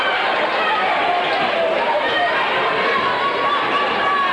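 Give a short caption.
Crowd of spectators in a gymnasium talking and calling out, many voices overlapping in a steady hubbub.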